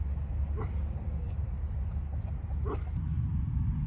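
Two short animal calls about two seconds apart over a steady low rumble.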